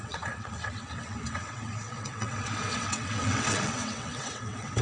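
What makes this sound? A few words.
rooster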